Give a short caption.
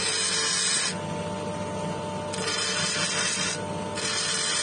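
Jasper cabochon pressed again and again against a spinning wet lapidary wheel.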